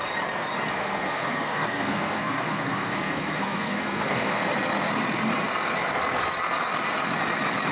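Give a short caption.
Handheld angle grinder with a polishing pad running steadily while it grinds a wet terrazzo floor: a steady high motor whine over the grinding noise.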